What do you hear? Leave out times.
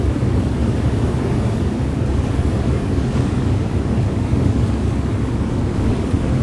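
River motor ship under way: a steady low engine drone mixed with the rush of water and wind.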